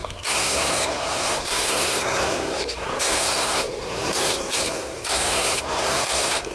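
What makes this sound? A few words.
spray can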